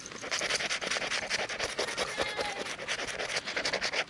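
Rapid, repeated scraping of a paper lottery scratch ticket with a small red scraper, rubbing off the scratch-off coating in many quick short strokes.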